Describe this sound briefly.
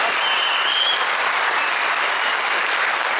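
Theatre audience applauding steadily.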